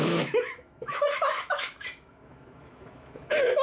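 A man's laughter: choppy bursts about a second in, then a quiet moment before he breaks into loud laughter near the end. A short noisy blast comes at the very start.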